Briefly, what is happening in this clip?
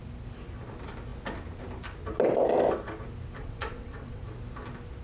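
An Allen wrench turning out the 1/4-20 bolts that hold the top on a ball polisher, making scattered small metal clicks and ticks.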